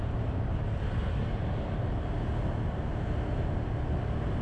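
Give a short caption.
Steady low vehicle rumble with road noise, swelling briefly a few times.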